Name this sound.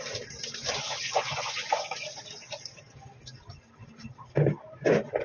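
tap water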